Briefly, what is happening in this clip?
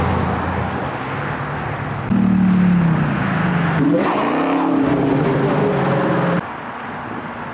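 Cars driving slowly past, one after another in three cut shots. First a silver Maserati coupé's V8 runs steadily.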